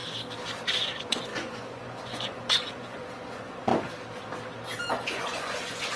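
Wet onion-and-gram-flour batter squelching and clicking as it is worked by hand in an aluminium pot, then a single dull knock about three and a half seconds in. A faint steady hum runs underneath.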